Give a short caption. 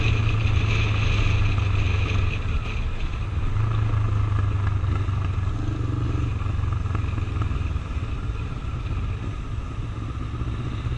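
Motorcycle engine running steadily at road speed, with wind rushing over a helmet-mounted camera.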